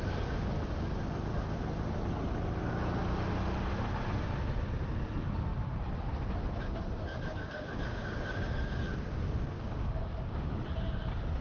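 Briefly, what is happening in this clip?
Sodi RT8 racing kart engine running hard, its pitch climbing as it accelerates and dropping as it slows, several times over.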